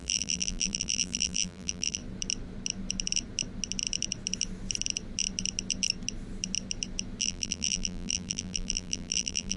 Geiger Tick Low
A Geiger counter ticks at low level radiation.
Radiation Detector: Mazur Instruments PRM-9000 (analogue ticking)
Beep, Geiger, Geiger-Counter, Radiation, Radioactive, Tick